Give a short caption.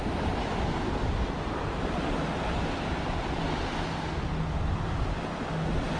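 Small ocean waves breaking and washing up a sandy beach.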